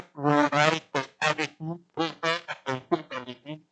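A man's voice at the pulpit microphone, in short choppy bursts with dead-silent gaps between them.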